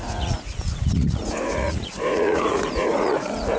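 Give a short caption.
Warthog piglets squealing and grunting over and over as they jostle to suckle from the sow.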